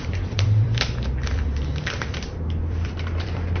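Small clear plastic bag crinkling as it is opened by hand to take out a sample of wool fibre, a run of quick sharp crackles that thins out about two and a half seconds in.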